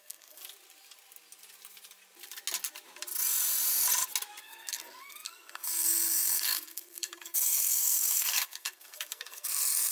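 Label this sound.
power drill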